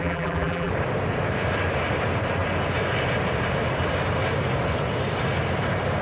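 Steady drone of a powered paraglider's paramotor engine and propeller in flight.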